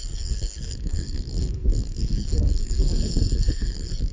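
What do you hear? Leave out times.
Wind buffeting the microphone in gusts, with the whir of a spinning reel being cranked to retrieve a lure.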